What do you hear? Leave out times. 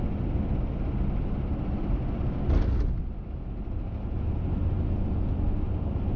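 Steady road and engine noise heard from inside a moving car's cabin: a low rumble with tyre hiss.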